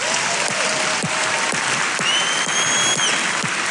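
A large audience applauding, with scattered sharp claps standing out close by. Someone in the crowd gives a long, high whistle a little after two seconds in.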